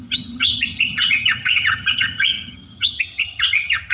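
Caged decoy bulbul singing loudly: two fast runs of quick, falling, chattering whistled notes, the second starting about three seconds in. A faint low hum underneath stops about three seconds in.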